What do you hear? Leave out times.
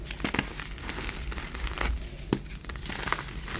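Hands squeezing and crumbling lumps of black reformed gym chalk, giving irregular crunching and crackling with several sharper snaps as the lumps break into crumbs.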